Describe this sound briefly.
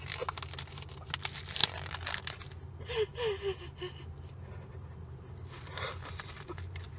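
A woman sobbing in short broken bursts of wavering cries and catching breaths, with fabric rustling as she clutches a jacket, over a low steady hum.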